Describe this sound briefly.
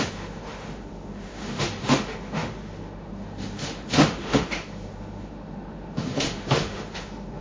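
Kitchen knife chopping leeks into small rings on a chopping board.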